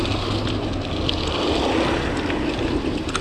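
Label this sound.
wind noise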